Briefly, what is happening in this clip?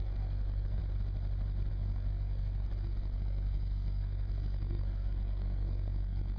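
Single-engine light airplane's piston engine and propeller heard from inside the cockpit, running at low taxi power.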